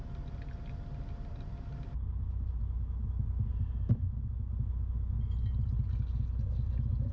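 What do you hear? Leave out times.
Steady low rumble of a semi truck's idling diesel engine, heard from inside the sleeper cab.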